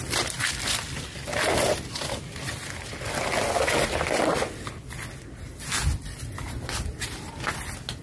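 Footsteps on a dry dirt path with irregular rustling and crinkling, loudest about one and a half seconds in and again around four seconds in.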